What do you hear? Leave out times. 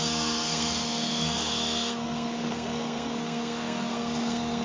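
A bench polishing wheel's motor runs with a steady hum.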